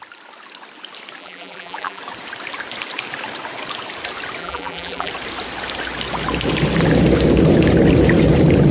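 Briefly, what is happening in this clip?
Carbonated red wine and soda fizzing.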